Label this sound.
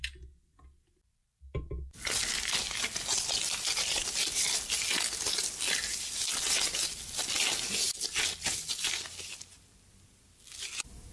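bread dough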